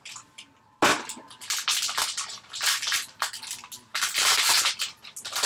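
Foil trading-card pack being torn open and crinkled by hand: a sharp tearing snap about a second in, then a run of loud crackling crinkles.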